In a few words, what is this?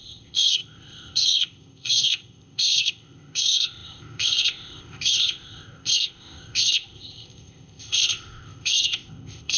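budgie chick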